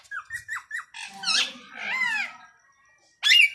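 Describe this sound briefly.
Indian ringneck parakeet calling in a quick string of high, squeaky chirps and whistles that slide up and down in pitch, broken by short pauses.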